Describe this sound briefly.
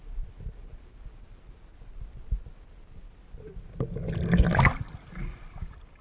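Shallow river water splashing and gurgling as a hand sweeps through it close to the microphone.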